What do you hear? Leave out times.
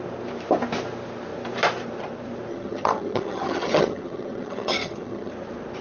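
Scattered knocks and clatters of kitchen handling at a countertop: a plastic food container set down and a kitchen knife picked up. About seven short, sharp knocks.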